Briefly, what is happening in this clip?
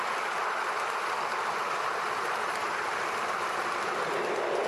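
7¼-inch gauge miniature railway train running steadily along the track, a continuous even noise that does not let up.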